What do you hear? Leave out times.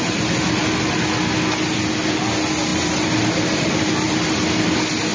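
Industrial flatlock sewing machine running steadily while hemming a knit T-shirt sleeve, a continuous motor-and-needle whir with a steady hum, over the din of other sewing machines on the factory floor.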